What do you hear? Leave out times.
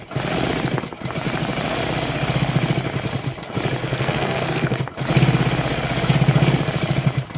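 Longarm quilting machine stitching: the needle's rapid, steady mechanical chatter, breaking off briefly many times as the stitching stops and starts.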